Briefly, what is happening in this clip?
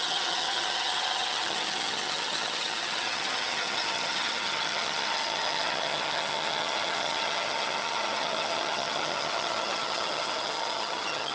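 Radio-controlled 3D-printed tracked snowblower working through snow: a steady whine of its small electric motors and plastic gearing, with several held tones, as the auger chews and throws snow.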